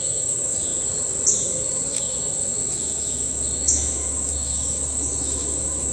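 Steady high-pitched drone of insects, with a short louder note breaking in about every two and a half seconds.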